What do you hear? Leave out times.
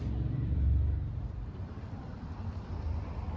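Outdoor town street ambience.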